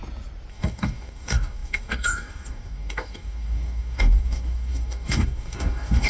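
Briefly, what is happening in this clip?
Slip-joint pliers clicking and clinking on a brass fitting of a CO2 fire extinguisher's valve as it is worked loose.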